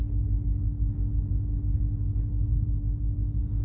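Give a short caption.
A steady low engine-like hum with several fixed tones, under a continuous high insect trill.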